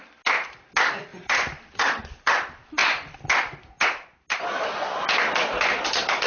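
Hands clapping in a steady rhythm, about two claps a second. About four and a half seconds in it gives way to quicker, uneven clapping by several people.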